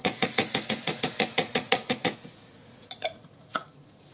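Rapid knocking on a plastic soap-making bucket, about seven knocks a second for two seconds, then two single knocks.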